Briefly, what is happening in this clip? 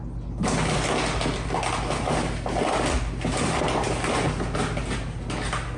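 A sharp knock as a measuring cup taps against a mixing bowl.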